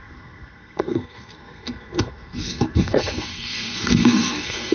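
Handling noise of an adhesive foam gasket being pressed into place around a motorcycle air box opening: rubbing and rustling with scattered knocks. The loudest is a sharp knock about three seconds in, and the first second is nearly quiet.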